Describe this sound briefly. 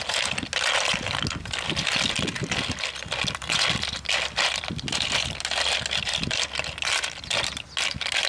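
Snails in their shells being mixed by hand in a metal cooking pot: a dense, continuous clatter of shells knocking against each other and the pot.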